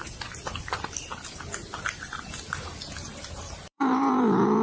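A cat lapping water from a glass: quick, wet clicking laps. About four seconds in it gives way to a louder, wavering growl-like vocalisation from a kitten biting a hand.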